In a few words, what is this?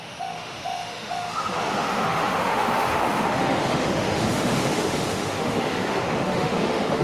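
freight train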